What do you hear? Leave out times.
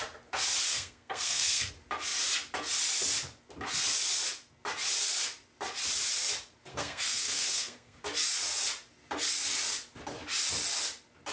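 Wax being worked off a snowboard base by hand with a scraper or brush.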